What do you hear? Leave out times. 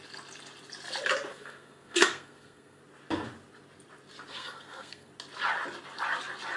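Water being poured into a pot of soaked rice cooking on the stove, in two pours.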